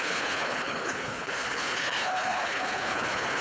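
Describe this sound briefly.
Ice hockey play in an indoor rink: a steady wash of skate and arena noise, broken by about five sharp clacks of stick and puck.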